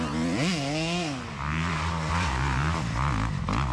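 Dirt bike engine revving up sharply and dropping back about a second in, then running at a steadier lower pitch.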